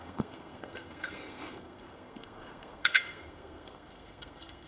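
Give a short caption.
Small clicks and taps as a timing belt cover is seated against a Toyota 3S-FE engine.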